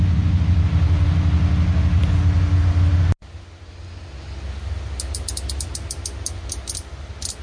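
A 342 stroker V8 runs steadily at idle. After an abrupt cut, a thumb-throttle lever clicks about fifteen times in quick succession as it is moved up and back through its settings.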